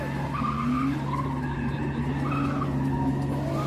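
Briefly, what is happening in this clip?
Drift car doing donuts.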